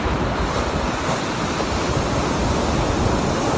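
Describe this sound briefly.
Small surf waves breaking and washing up a sandy beach, with wind buffeting the microphone.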